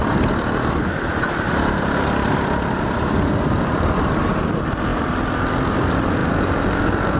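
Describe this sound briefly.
Racing kart engine running hard, its pitch rising and falling over and over as the kart accelerates down the straights and lifts for corners.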